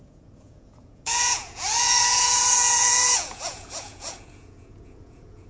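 Small drone motor whining at a high pitch. It starts suddenly about a second in, dips briefly, then runs steady for about a second and a half before cutting out. Three short blips follow.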